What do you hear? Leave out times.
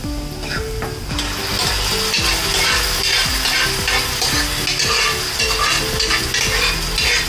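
Cooked dal going into a sizzling tempering of oil, onions and curry leaves in a kadai, with the pan frying steadily.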